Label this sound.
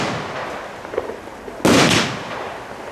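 fireworks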